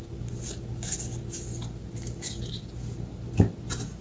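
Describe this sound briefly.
Magic: The Gathering cards being handled and squared into a stack on a playmat: faint slides and clicks.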